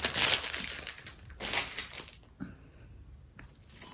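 Clear plastic bag crinkling as a pile of loose metal costume jewelry is rummaged through. There are two bursts of rustling in the first couple of seconds, then quieter, with small crackles and clicks near the end.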